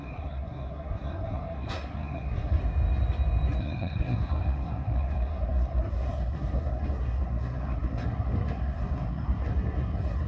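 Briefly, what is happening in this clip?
A lashup of Norfolk Southern diesel locomotives rolling slowly through the yard.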